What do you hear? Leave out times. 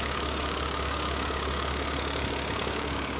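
2008 Caterpillar C7 ACERT inline-six diesel idling steadily.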